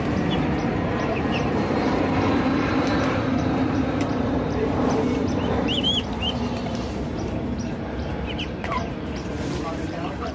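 Pigeons and ducklings feeding together, with short high peeps from the ducklings a few times, most of them around the middle and near the end, over a steady background murmur.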